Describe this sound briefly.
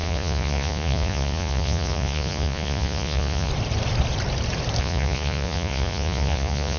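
Water pouring steadily in a stone courtyard fountain, an even rushing splash.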